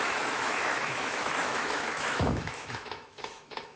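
Studio audience applauding. The dense applause dies away about two and a half seconds in, leaving a few scattered, fading claps.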